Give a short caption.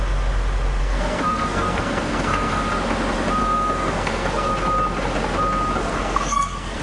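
Steady low hum of a Caterpillar 320E excavator's diesel engine heard from inside its cab.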